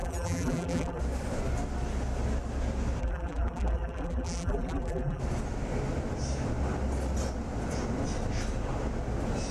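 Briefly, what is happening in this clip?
Cabin sound of a Yutong ZK6110HGV city bus on the move: the Yuchai YC6G220P-30 six-cylinder diesel drones low under the floor, its note swelling and dropping back several times as the bus pulls away and eases off. Brief rattles and clicks from the body come and go over the steady rumble.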